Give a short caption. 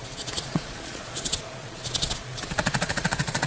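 Felting needle jabbing rapidly into a wad of wool, in short runs of quick soft pokes.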